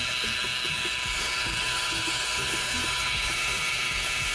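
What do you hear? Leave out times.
Wahl 5 Star Detailer cordless T-blade trimmer running with its power cable plugged in.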